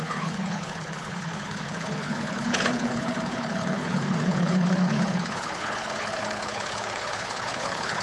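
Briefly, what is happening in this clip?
An old tractor's engine running as it tows a flower float along the street.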